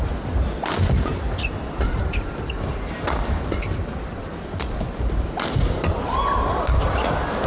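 Badminton rally: sharp cracks of rackets hitting the shuttlecock, the loudest about every two and a half seconds, with lighter clicks in between. Near the end the arena crowd lets out a short cheer.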